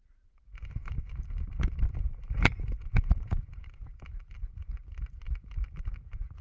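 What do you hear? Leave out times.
Handling and wind noise from a GoPro on a harness on a running miniature schnauzer's back: a low rumbling buffet full of rapid clicks and knocks as the camera is jolted with each stride on the grass.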